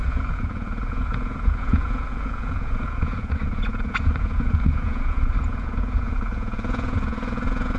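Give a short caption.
Dirt bike engine running at steady revs while the bike rides a rough trail, heard from a helmet-mounted camera. Under it are heavy wind buffeting on the microphone and scattered clatter from bumps.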